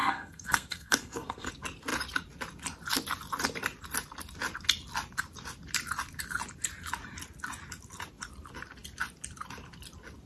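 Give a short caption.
Close-miked eating of chicken adobo by hand: steady wet chewing and mouth clicks.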